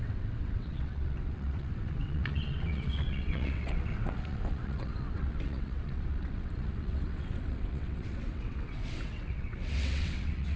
Sitting on the roadside, Running and walking people, Tourist, Birdsong, Bicycle Sound
Sony PCM D50+ Soundman OKM II